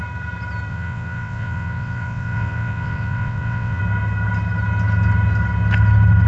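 Union Pacific SD59MX diesel locomotives approaching, a low engine rumble that grows steadily louder, over the steady ringing of a grade-crossing warning bell.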